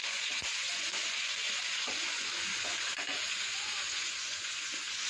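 Onions, ginger-garlic, curry leaves and mint sizzling steadily in hot oil in a nonstick frying pan while being stirred with a wooden spatula, which knocks sharply against the pan twice.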